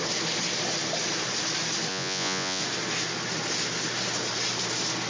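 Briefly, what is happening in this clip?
Steady mechanical drone and hiss of hog-barn machinery, with a low hum and faint irregular clicks and rattles on top.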